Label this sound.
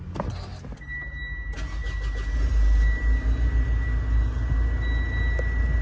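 car engine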